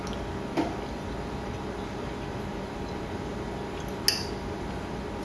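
A few short clicks of a metal fork against a small ceramic ramekin while a person eats from it, the sharpest one about three and a half seconds in, over a steady low hum.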